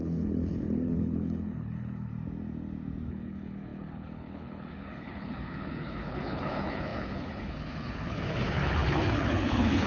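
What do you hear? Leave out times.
Passenger aeroplane flying low overhead.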